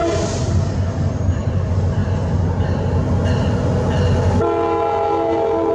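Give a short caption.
NJ Transit PL42AC diesel locomotive 4010, leading a train of double-deck coaches, sounds its horn in two blasts as it approaches.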